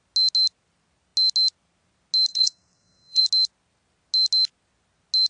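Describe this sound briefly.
Smartphone alarm beeping.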